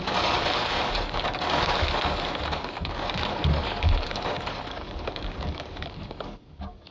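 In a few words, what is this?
rain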